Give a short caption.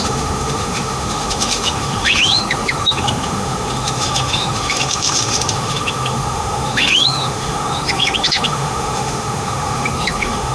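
A flock of European goldfinches twittering and calling.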